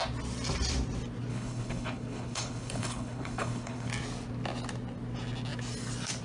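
Thin plastic deli-cup lid being pried and worked loose by fingers. There is a quick rattle of clicks at the start, then sharp single snaps just under two and a half seconds in and again near the end, with soft rubbing between them over a steady low hum.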